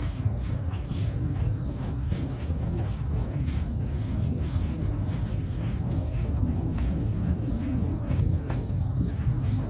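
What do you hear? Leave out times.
A chorus of crickets: a steady, unbroken high-pitched trill, with a low rumble underneath.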